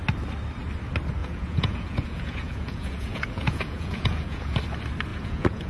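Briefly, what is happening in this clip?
A football being juggled and kicked.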